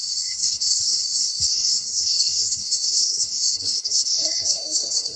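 Crickets chirping at night in a steady, rapidly pulsing high trill, with soft low thumps underneath. Low sustained tones come in near the end.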